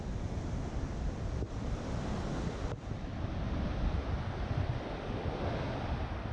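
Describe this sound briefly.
Surf breaking on a sandy shore.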